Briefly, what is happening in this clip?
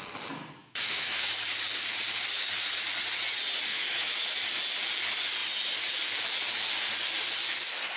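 An electric welder hissing as it tacks expanded-metal mesh to a steel basket frame.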